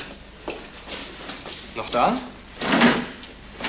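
Small clicks and knocks of things being handled at an office desk. A short vocal sound comes just after two seconds in, and a louder sliding thump about three seconds in, a desk drawer being shut.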